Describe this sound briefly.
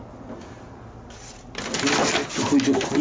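Hands handling small parts and wiring.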